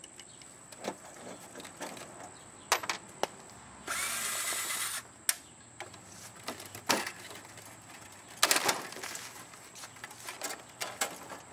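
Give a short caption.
Power drill running in two short bursts, its pitch rising as it spins up, while taking apart a window air conditioner.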